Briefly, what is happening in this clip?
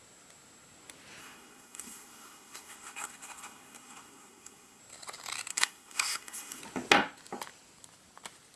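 Scissors snipping through folded origami paper in short, irregular cuts, with light paper rustling as the model is handled.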